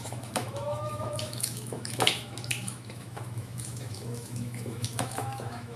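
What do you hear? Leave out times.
Wet chewing and lip-smacking of people eating rice and stew with their hands, with scattered small sharp clicks. A steady low hum runs underneath.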